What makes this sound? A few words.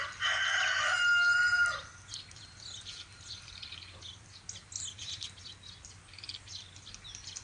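rooster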